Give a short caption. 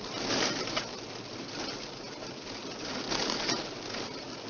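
Car tyres on a gravel road: a steady rush of road noise packed with the crackle of loose stones thrown against the car, heard from inside the car.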